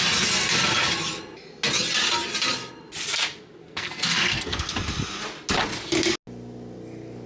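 Glass baking dishes clinking and scraping against the counter and the oven's wire rack, in a run of loud clattering bursts. About six seconds in this stops abruptly and gives way to a quiet, steady low hum.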